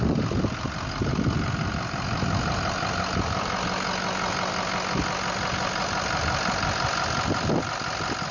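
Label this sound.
diesel engine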